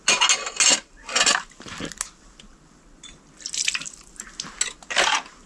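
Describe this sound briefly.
Hand-washing dishes in a plastic basin of water: water splashing and dripping in irregular bursts, with short clinks as plates and spoons are handled and set down.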